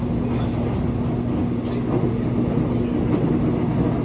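Seoul Subway Line 1 electric train running at speed: a steady rumble of wheels on rails with a constant low hum.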